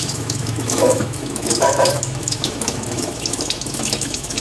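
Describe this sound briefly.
Kitchen tap running into a stainless steel sink while hands rinse and rub raw meat under the stream: a steady rush of water broken by irregular splashes as the meat is turned and handled.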